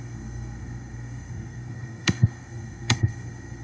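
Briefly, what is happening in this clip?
Computer mouse clicking.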